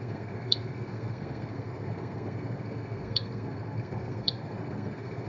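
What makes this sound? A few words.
Geiger counter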